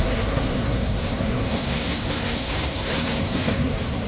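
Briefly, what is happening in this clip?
Chilli, soy and vinegar sauce boiling hard in an iron wok over a gas burner.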